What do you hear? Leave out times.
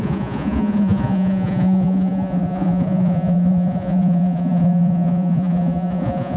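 Sports and racing car engines running at low revs in a pit lane.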